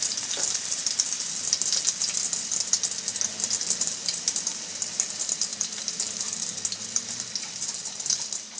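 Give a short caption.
Batter-coated fish fillet pieces deep-frying in hot oil: a steady crackling sizzle.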